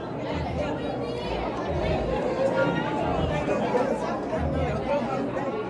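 Several people talking over one another in a large room: unclear crowd chatter.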